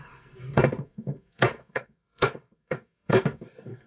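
Rubber mallet striking a bolt threaded a few turns into the bottom of a RockShox Reba fork's lower leg, a series of about eight sharp knocks at roughly two a second, to knock the lowers loose from the upper tubes.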